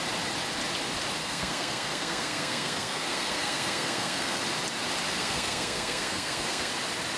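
Strong wind and driving rain of a tropical storm, a steady, dense rushing hiss.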